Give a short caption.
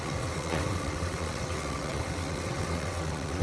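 Toyama Chiho Railway 14760 series electric train standing still at a station, its onboard equipment humming steadily with a held tone. A few short clicks and knocks come at scattered moments.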